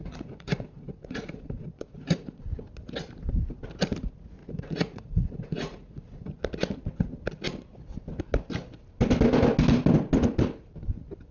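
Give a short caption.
Steel C-clamps being placed and tightened on a wooden bending form that holds laminated wood strips: scattered knocks of metal on wood.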